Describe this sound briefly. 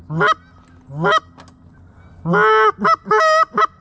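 Goose honks.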